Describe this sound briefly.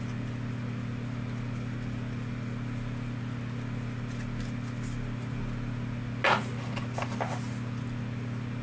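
Steady low hum with a few short, sharp clicks and taps from trading cards and plastic card holders being handled.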